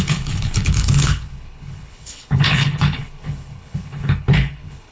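A deck of cards shuffled by hand in several short bursts of rustling card-on-card slides, with a sharper knock of the deck about two-thirds of the way through.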